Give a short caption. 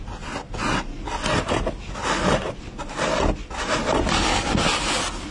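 Felt being pushed into slits in a polystyrene foam pumpkin with a pointed tool: felt and tool rubbing against the foam in a run of short, irregular strokes.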